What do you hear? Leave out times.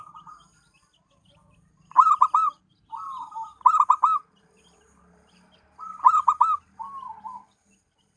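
Zebra dove (perkutut) cooing.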